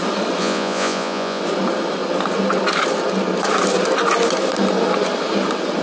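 Diamond-painting drill pen picking resin drills from a plastic tray and pressing them onto the adhesive canvas: scattered light clicks and taps, with some plastic rustling, over a steady low background hum.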